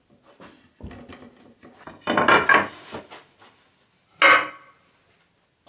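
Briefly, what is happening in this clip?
Narrow chisel paring and levering out waste in a small mortise cut in softwood: scattered light clicks, taps and short scrapes.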